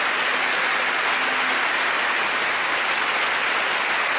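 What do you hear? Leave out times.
A large audience applauding, a long steady ovation of many hands clapping.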